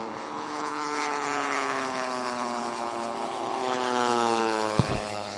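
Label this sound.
model airplane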